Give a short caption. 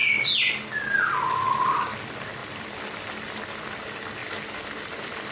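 Beef in chili sauce simmering in a frying pan.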